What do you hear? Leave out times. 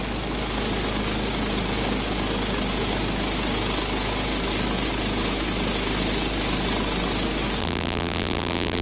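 Woodland Mills HM130MAX bandsaw mill's gas engine starting and idling.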